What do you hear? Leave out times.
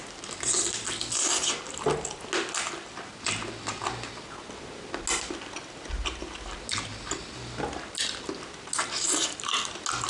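Close-miked chewing and biting of chicken curry with rice.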